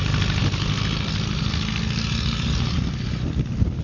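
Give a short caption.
Dune buggy engines running and revving as the buggies drive through sand, the pitch climbing and falling several times.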